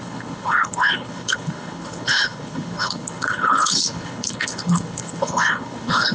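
Chewing gum, close-miked: irregular wet smacks and clicks of the mouth and gum, a few a second.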